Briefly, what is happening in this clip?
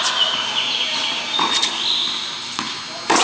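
Tennis balls struck by racquets in a groundstroke rally on an indoor court: sharp hits with a short echo.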